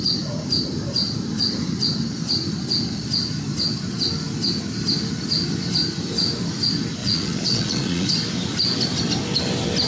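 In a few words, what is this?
cricket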